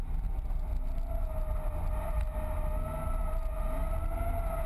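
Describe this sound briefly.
Corvette Z06 V8 revving up and down under hard driving, heard inside the cabin as a loud, heavy rumble.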